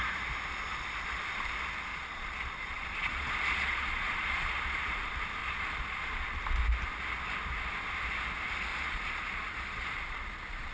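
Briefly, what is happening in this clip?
Wind buffeting the microphone and road rumble from a camera riding on a moving bicycle in city traffic, steady throughout.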